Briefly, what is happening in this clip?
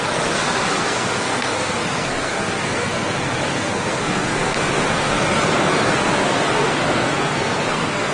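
Sea surf breaking and washing up a sandy beach.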